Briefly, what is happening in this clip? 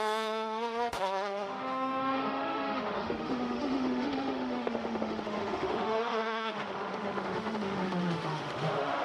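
Citroën DS3 WRC rally car's 1.6-litre turbocharged four-cylinder engine at full attack, its note climbing and dropping over and over as it accelerates, shifts and brakes through corners.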